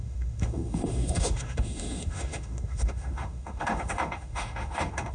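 A small screwdriver driving screws into a steel amplifier case: light, scattered metal clicks and scrapes, busier in the second half.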